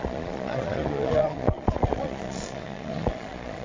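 Indistinct voices of several people talking over a vehicle engine running at idle, with a few short clicks or knocks in the middle and near the end.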